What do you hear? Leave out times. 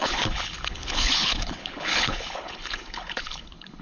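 Yabby pump being worked in wet sand.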